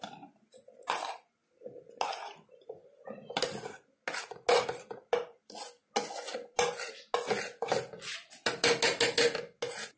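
Spoon and bowl knocking and scraping against a stainless steel mixer-grinder jar as flour is tipped into it: irregular clinks, each with a short metallic ring, and a quick run of them near the end.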